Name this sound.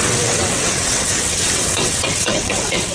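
wok stir-frying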